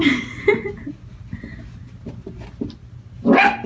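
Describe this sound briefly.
A puppy giving a few short barks and yips at its own reflection.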